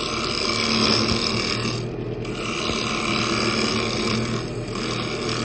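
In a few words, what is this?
wood lathe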